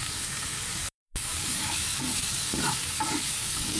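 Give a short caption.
Chopped onions frying in oil in a pan over medium heat, a steady sizzle, with a wooden spatula scraping and knocking against the pan now and then as they are stirred. The onions are being sautéed to cook off their raw flavour.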